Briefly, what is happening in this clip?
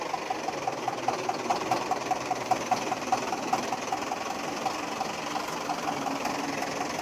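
Small diesel farm tractor engine working under load on a muddy uphill track, with a steady knocking beat.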